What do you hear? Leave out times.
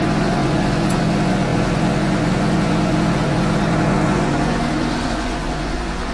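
Suzuki GSX-S750's inline-four engine idling steadily on freshly fitted iridium spark plugs, sounding smoother and a little more crisp.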